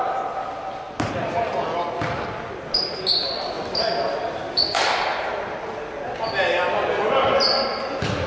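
Basketball shoes squeaking on a hardwood gym floor in short high chirps, with a few ball bounces echoing in the large hall.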